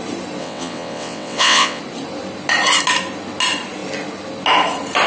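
Steel spoon stirring and scraping a thick grated-potato and semolina mixture in a kadhai, with about six short scrapes and knocks against the pan.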